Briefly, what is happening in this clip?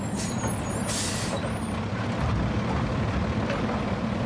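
Autocar garbage truck with a Heil Multitask automated side-loader body running at work.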